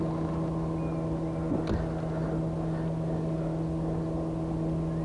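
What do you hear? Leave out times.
A steady motor hum at a constant pitch, with a few faint clicks and knocks of handling.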